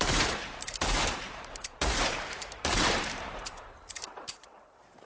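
Loud gunfire: four heavy shots about a second apart among quicker sharp cracks, dying away toward the end.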